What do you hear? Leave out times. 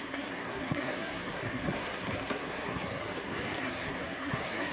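Wind buffeting the microphone and road noise from an A2B Metro electric bike being ridden along a street.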